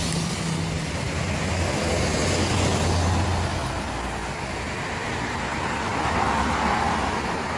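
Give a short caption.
Road traffic on a city street.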